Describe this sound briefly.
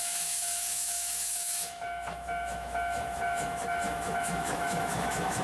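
Steam locomotive C58 239 of the SL Ginga starting away.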